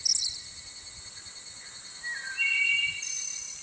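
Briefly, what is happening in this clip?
Tropical outdoor ambience: small birds chirping and whistling over a steady high insect drone.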